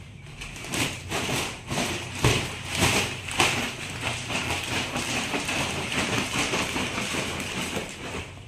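Thin plastic diaper package crinkling and rustling as it is handled and diapers are pulled and shaken out of it, with sharper crackles about two to three seconds in.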